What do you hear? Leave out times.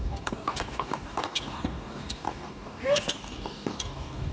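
Tennis balls bouncing and being struck on outdoor hard courts: a string of sharp, irregular knocks.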